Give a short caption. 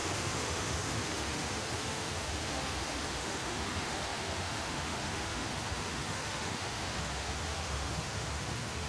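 Steady rush of flowing stream water, slowly growing quieter.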